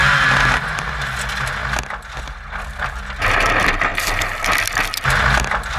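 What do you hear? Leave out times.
Small rallycross kart's engine running hard on a loose dirt and gravel track, with many sharp clicks and knocks of gravel and stones hitting and rattling the chassis. The sound changes abruptly a few times as the car is heard from onboard and from trackside.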